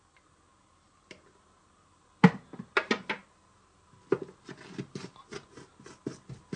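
A loud knock and a short clatter about two seconds in as small plastic cups are set down, then a small wooden spoon stirring a thick, pasty frosting mix in a plastic bowl: quick scraping and knocking strokes, about three or four a second.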